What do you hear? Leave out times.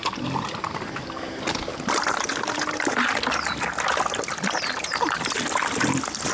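A group of young pigs eating wet feed from a trough.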